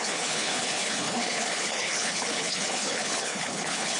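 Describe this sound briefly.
Chicken and potato curry bubbling and sizzling steadily in a nonstick pan on high heat while it is stirred with a wooden spoon.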